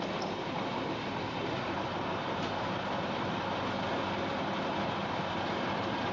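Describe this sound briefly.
A passenger train running on the rails: a steady, unbroken rolling noise of wheels on track.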